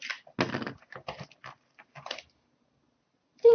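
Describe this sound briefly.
A box of hockey cards and its packs being opened by hand: intermittent crinkling and tearing of wrappers and cardboard, with light clicks of cards being handled and short pauses between bursts.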